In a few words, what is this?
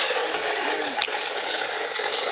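wail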